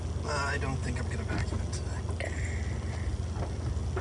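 Steady low rumble of a vehicle heard from inside its cabin, with a faint murmured voice about half a second in and a brief faint high tone a little past halfway.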